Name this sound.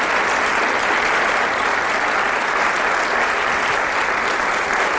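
audience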